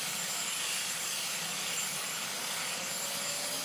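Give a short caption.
Sikorsky VH-3D Sea King helicopter (Marine One) running on the ground with its rotor turning.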